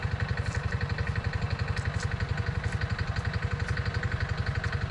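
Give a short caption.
Small engine idling steadily, its firing pulses beating fast and even.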